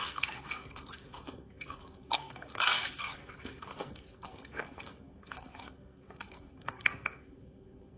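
A pit bull chewing raw beef tongue: irregular wet chomps and crunches, the loudest near the start and about three seconds in, dying away near the end.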